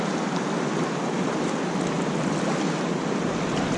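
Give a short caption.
Gunnison River water rushing: a steady, even rush of moving whitewater with no distinct splashes or strokes.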